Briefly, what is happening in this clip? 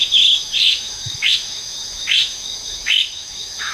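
Hwamei (wambi) calling: a long series of sharp whistled notes that sweep downward, broken several times by short warbling phrases. A steady high insect drone runs underneath.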